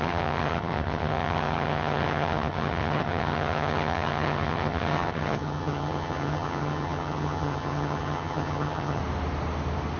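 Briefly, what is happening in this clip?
The anchor-handling crane barge's engine and crane machinery run steadily, a constant low hum with a held whine.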